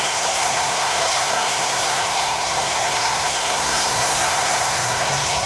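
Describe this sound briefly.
Handheld hair dryer blowing steadily at a constant speed, aimed at a canvas to dry acrylic paint.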